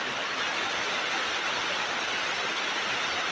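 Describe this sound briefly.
Mountain waterfall: water falling and splashing in a steady, unbroken rush, with more hiss than rumble.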